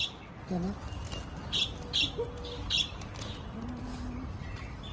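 Budgerigars chirping from inside a wire cage: about five short, sharp chirps, spaced irregularly.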